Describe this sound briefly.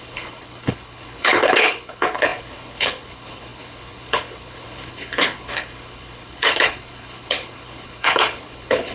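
Glass perfume bottles being set down one after another on a clear acrylic tiered stand: a series of irregular sharp clinks and taps, some in quick clusters, over a faint steady low hum.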